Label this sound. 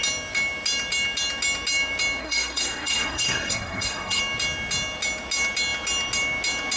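train horn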